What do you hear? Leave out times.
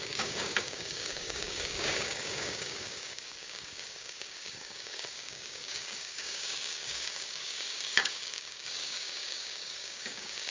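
Thick steaks sizzling on a wire-mesh grill over glowing coals.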